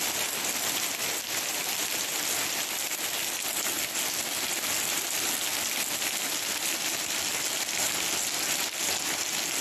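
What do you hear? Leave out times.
Steady rain shower falling on the leaves of a mango tree, an even, unbroken hiss.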